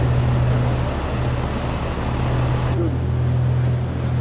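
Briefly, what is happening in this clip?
Outdoor sound of a rain-swollen river rushing, with wind on the microphone over a steady low hum.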